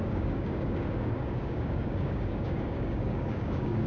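Steady low rumble of a cargo ship under way, its machinery running as the ship turns to come alongside the berth.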